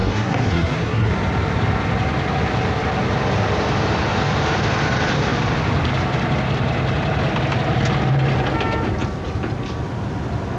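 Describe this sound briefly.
Steady low vehicle rumble, like a car or passing traffic, with a few faint clicks.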